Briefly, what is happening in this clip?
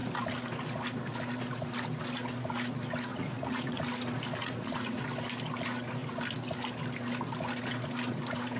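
Magic Chef 20-pound top-load washer agitating its rinse load: water sloshing and splashing around the agitator, over a steady motor hum.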